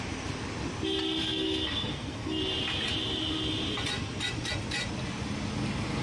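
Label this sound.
car horn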